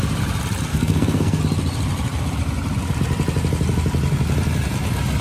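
Several single-cylinder motorcycles, Royal Enfield-style, running at low speed in a group, a dense low engine pulse.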